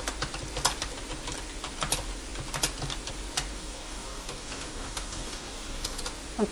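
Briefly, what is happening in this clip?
Computer keyboard typing: irregular key clicks over a low steady hum.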